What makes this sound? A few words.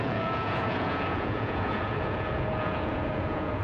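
jet airliner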